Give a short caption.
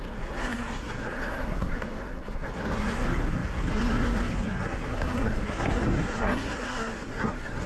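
E-mountain bike riding a dirt trail covered in dry leaves over loose gravel: a steady rushing noise of tyres on leaves and gravel and wind on the microphone, with scattered knocks and rattles from the bike over the rough ground.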